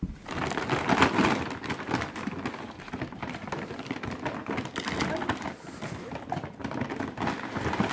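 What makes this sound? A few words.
plastic bag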